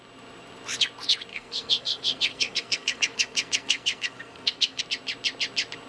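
Budgerigar chirping: a few short high notes, then a fast, even run of them at about five a second, with a brief break near the end.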